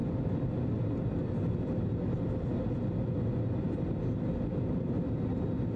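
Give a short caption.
Steady cabin noise inside an Airbus A320neo: the running CFM LEAP-1A engines and the airflow make a loud, even noise with a constant hum, and a few faint rattles are heard over it.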